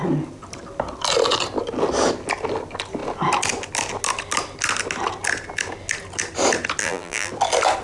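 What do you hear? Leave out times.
Crisp panipuri shells cracking and crunching as they are eaten, with wet chewing.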